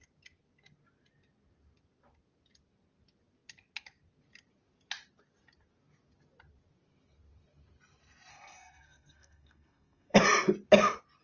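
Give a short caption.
Small plastic clicks and taps as the parts of a toy Harvey crane engine are handled and a screwdriver works a screw in its body shell.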